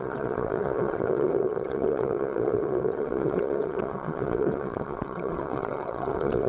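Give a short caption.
Muffled underwater rush of sea water heard through an underwater camera swum along just below the surface, steady throughout.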